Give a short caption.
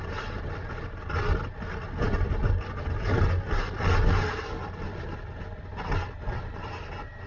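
Motorcycle engine running at a steady road speed under heavy wind buffeting on the microphone, with road noise. The loudness rises and falls in gusts.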